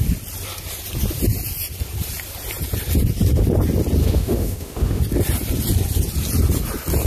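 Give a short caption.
Wind buffeting the microphone in uneven low rumbles that rise and fall throughout, with handling noise from the moving phone.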